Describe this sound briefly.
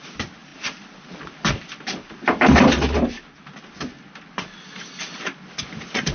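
Handling noises in a small garage workshop.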